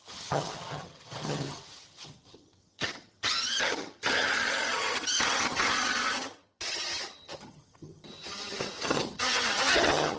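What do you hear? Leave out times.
A turkey gobbling, mixed with a cordless drill that starts and stops abruptly in short runs as it drives screws into a wooden post.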